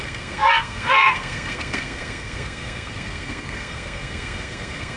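Domestic goose honking twice in quick succession, about half a second apart, each call short.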